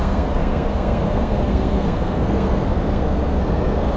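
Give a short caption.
Hino heavy tractor-trailer's diesel engine and road noise heard inside the cab while driving.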